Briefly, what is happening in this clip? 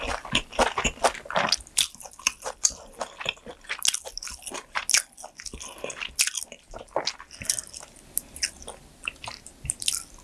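Close-miked chewing and biting of mala xiang guo, a spicy stir-fry with wide glass noodles. Wet mouth sounds carry a steady stream of small sharp crunchy clicks.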